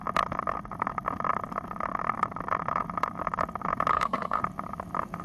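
A road bicycle being ridden on asphalt, heard through a handlebar-mounted camera: a steady rush of wind and road rumble, with frequent irregular sharp clicks and rattles from the bumps.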